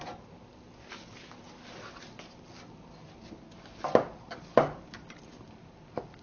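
Metal loaf pans knocking on a countertop and against each other while hands press bread dough into them: light taps and rustle, two sharper knocks about three and a half and four and a half seconds in, then a few small taps near the end.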